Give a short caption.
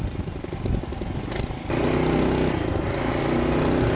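Mega Moto 212 mini bike's 212cc single-cylinder engine running hard on the trail, its pitch rising and falling with the throttle.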